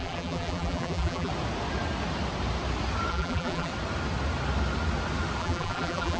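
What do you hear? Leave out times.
Steady noise of a vehicle driving on a rain-wet road: a low rumble under an even hiss.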